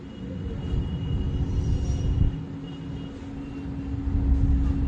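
Steady low rumble with a constant hum running underneath, like an engine or traffic nearby.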